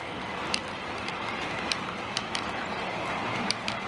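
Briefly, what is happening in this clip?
OO gauge model freight wagons rolling past on the track: a steady rumble of small metal wheels on rail, broken by irregular sharp clicks as the wheels cross rail joints.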